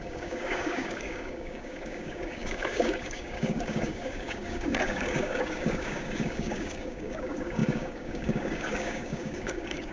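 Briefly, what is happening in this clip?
Small waves lapping and sloshing against a large floating board at sea, rising and falling unevenly.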